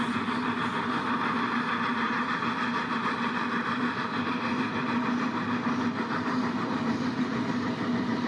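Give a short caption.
Zillertalbahn narrow-gauge steam train going past.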